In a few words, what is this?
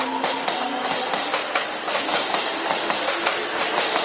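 train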